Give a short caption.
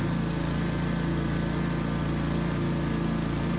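Commercial walk-behind lawn mower's engine running steadily as it cuts grass.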